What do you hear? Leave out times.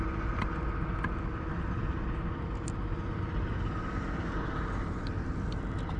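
Steady vehicle drone with a few steady hum tones, the motor and traffic noise of the city river.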